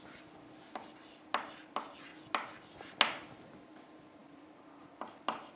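Chalk tapping and scratching against a chalkboard as words are written: irregular sharp taps, the loudest about two and a half seconds in, a short pause, then a quick run of taps near the end. A faint steady hum runs underneath.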